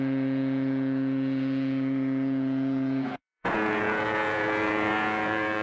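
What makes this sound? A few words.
ship whistle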